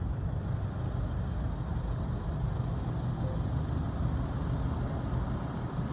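Steady low rumble of an idling engine, with a short faint steady tone near the end.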